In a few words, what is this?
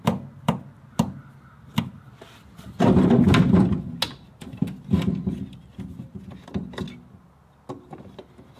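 charcoal briquettes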